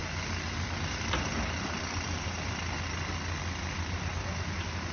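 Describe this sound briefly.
Komatsu PC450 hydraulic excavator's diesel engine running steadily under load while it digs in broken rock.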